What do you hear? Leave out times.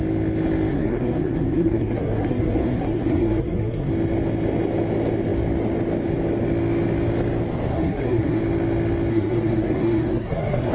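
Small motorcycle engine running at a steady cruising speed, with wind rushing past.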